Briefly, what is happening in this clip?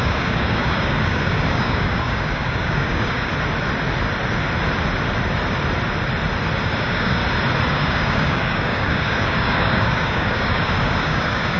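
Hurricane-force wind and driving rain: a loud, steady roar that swells slightly in gusts.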